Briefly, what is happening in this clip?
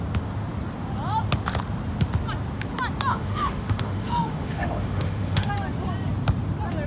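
Scattered distant voices and calls with sharp knocks and clicks throughout, over a low steady hum.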